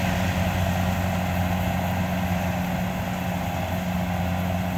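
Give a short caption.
Rice combine harvester's diesel engine running steadily as it cuts through the paddy, with a constant low hum.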